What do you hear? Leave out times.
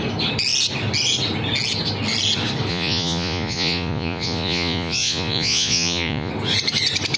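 Lovebirds in a cage chattering with dense, overlapping high-pitched squawks and chirps, with wings fluttering.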